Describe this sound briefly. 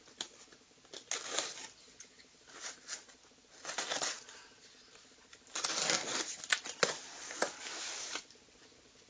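Small cardboard box being handled and its packing tape slit open with a utility knife.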